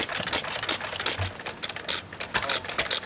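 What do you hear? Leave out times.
Old hit-and-miss gas engine running.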